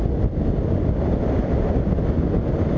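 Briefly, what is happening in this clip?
Steady wind rush over a helmet-mounted microphone on a motorcycle at road speed, with the BMW F750GS's engine running beneath it.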